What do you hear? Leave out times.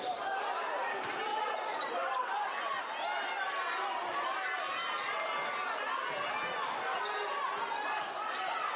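Gym crowd chatter, many voices at once, with a basketball bouncing on the hardwood court.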